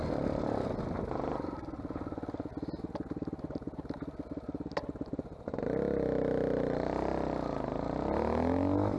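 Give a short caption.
Motorcycle engine riding a trail.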